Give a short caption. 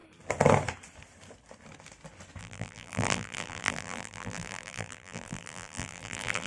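Plastic courier mailer bag crinkling and rustling as it is handled and torn open by hand, irregular throughout, with a few sharper, louder crackles.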